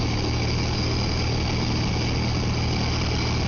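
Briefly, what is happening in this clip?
Light aircraft's piston engine and propeller droning steadily, heard from inside the cabin.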